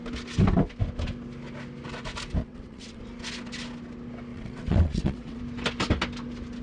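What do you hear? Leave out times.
Hammer blows on the steel fuel tank of a 1978 Suzuki GS750, knocking the knee indentations into its sides.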